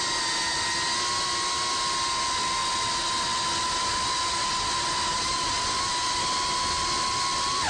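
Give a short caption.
FPV quadcopter's brushless motors whining at a steady high pitch during a long climb.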